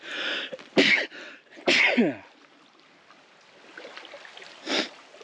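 A man's breathy exhale and short grunts, then a loud sigh that slides down in pitch as he sits down, with a short burst of noise near the end.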